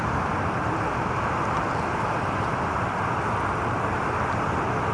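Steady highway traffic noise, an even rush with no single vehicle standing out. It drops out for an instant near the end.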